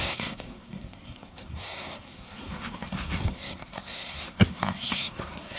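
Two-month-old poodle puppy chewing and gnawing a raw chicken foot: faint, irregular crunches and mouth clicks, with one sharper crack about four seconds in.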